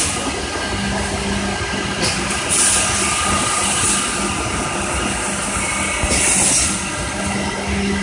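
Thermoforming packaging machine running through its cycle: a steady mechanical clatter and hum, broken by a few short hisses.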